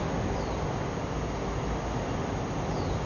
走 ‧ 讀桃米 人文空間, Taomi Ln., Puli Township - Insect sounds
Insect sounds
Zoom H2n MS+XY